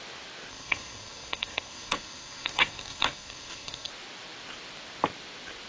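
About a dozen irregular sharp clicks and ticks over a faint steady hiss, bunched most thickly in the middle. The sound cuts off suddenly near the end.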